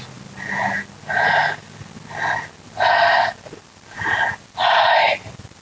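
A woman breathing in short, audible breaths through the mouth, faint, about six breaths in quick succession.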